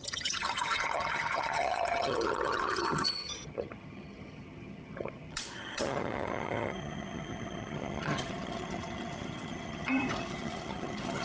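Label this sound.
water pouring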